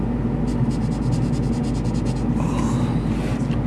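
Brush pen scratching on paper in a rapid run of short strokes, about ten a second, as black ink is hatched into a small drawn box. A steady low hum sits underneath.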